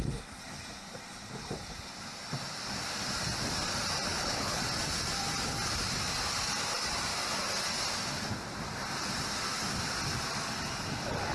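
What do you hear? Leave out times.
GWR King class four-cylinder 4-6-0 steam locomotive 6023 'King Edward II' moving slowly, with clicking and clatter from the wheels on the track.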